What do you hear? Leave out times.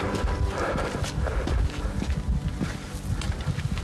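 Footsteps on bare rock ledges, with irregular sharp clicks of trekking-pole tips tapping the stone and soft scuffs and thuds between them.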